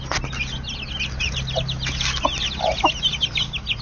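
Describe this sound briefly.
Chicks peeping in a constant, high-pitched stream, with a hen's short clucks now and then.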